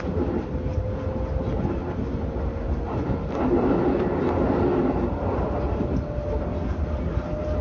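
Shin-Keisei electric commuter train running along the line, heard from inside the front car: steady wheel-and-track rumble with a faint motor whine that rises slowly in pitch, and a louder, rougher passage about halfway through.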